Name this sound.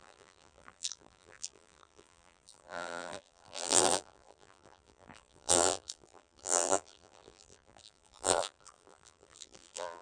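noodle slurping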